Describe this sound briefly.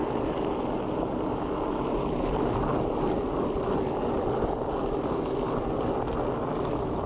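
Wind rushing over the microphone and a steady drone from fat bike tyres rolling on the trail during a ride.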